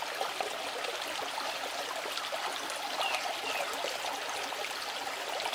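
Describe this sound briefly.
Shallow stream running over rocks, a steady rush of water.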